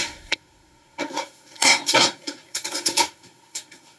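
Hard plastic clicks and knocks as a bidet attachment plate and toilet seat are set down onto a porcelain toilet. The sharpest knock comes about two seconds in.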